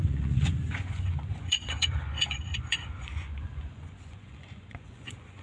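Steel ring spanner clinking against the nut and fitting of an excavator swing motor's gear-oil pipe as the nut is worked loose: about four sharp metallic clinks with a brief ring, between one and a half and three seconds in, over a low rumble that fades away early on.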